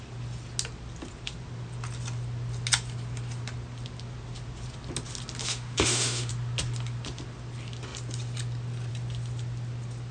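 Paper handling: scraps of magazine paper being moved and pressed down on a journal page, with light rustles and taps and a short louder crinkle of paper about six seconds in, over a low steady hum.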